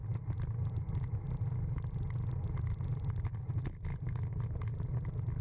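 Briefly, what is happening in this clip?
Wind buffeting the microphone of a handlebar-mounted camera on a moving road bike: a loud, steady low rumble.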